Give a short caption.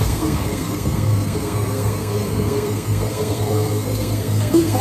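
Kitchen faucet running steadily into the sink while a teapot is washed under the stream.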